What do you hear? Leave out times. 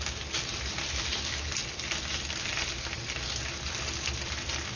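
Black cod steaks frying in oil on a ridged grill pan: a steady sizzle with frequent small crackles and spits.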